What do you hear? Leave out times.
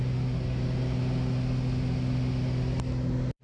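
Steady drone of a small jump plane's engine and propeller, heard inside the cabin.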